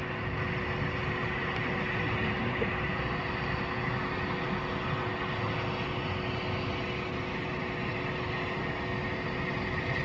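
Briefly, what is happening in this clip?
Railway locomotives running at a standstill or slow walking pace.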